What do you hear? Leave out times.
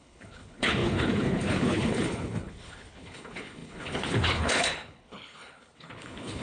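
Loading sounds in a box truck's cargo bed.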